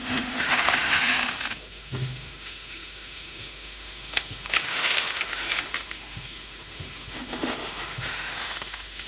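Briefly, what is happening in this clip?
Dried black-eyed beans pouring into a plastic bowl, rattling and clattering in several separate bursts as each lot goes in.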